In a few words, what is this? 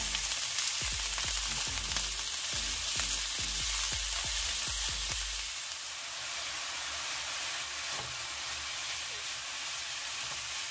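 frying food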